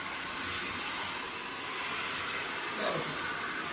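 Handheld hair dryer running steadily and blowing onto a chow chow's thick coat: an even, continuous rushing noise.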